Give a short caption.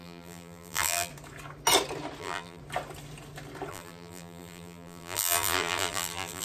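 Washing up by hand.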